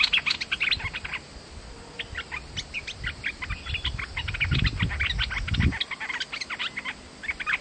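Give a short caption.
Stripe-throated bulbul calling at a decoy cage.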